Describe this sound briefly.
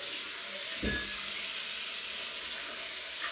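Kitchen tap running steadily into a sink.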